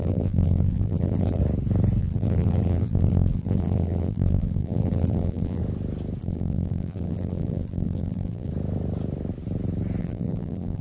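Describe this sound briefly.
Sleeping kitten purring while its head is stroked.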